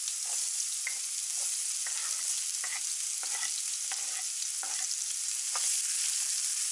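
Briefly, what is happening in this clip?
Diced onion sizzling steadily in hot oil in a frying pan, with repeated short scrapes and taps as the onion is pushed in off a wooden board and stirred with a spatula.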